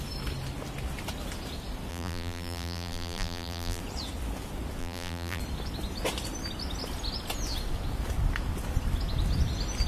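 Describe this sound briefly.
Footsteps on a wet paved path, with small birds chirping now and then over a low steady background rumble.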